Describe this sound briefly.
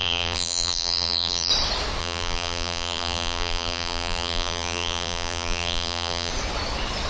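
Birds chirping.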